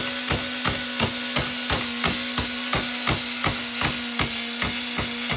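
Rapid, evenly paced hammer blows, about three a second, smashing a Bissell handheld vacuum cleaner, over a steady hum of its motor still running.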